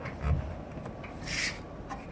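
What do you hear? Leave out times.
A hand rubbing and pressing foil-faced sealing tape down onto a corrugated polycarbonate roof sheet, with small scattered ticks.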